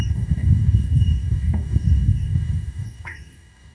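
Low, uneven rumbling noise on the microphone, dying away about three and a half seconds in, with faint thin high chirps above it.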